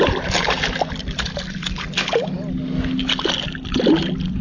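Speckled trout thrashing in a landing net at the water's surface: a run of irregular splashes, with water sloshing and dripping as a hand works the fish in the net.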